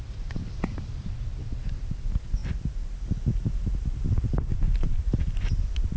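Wind buffeting and handling noise on an action camera's microphone: a steady low rumble with irregular thumps and knocks.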